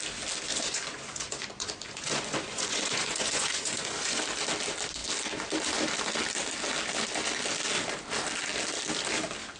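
Plastic courier bag crinkling and rustling as it is cut open with scissors and pulled apart: an irregular, continuous run of crackles.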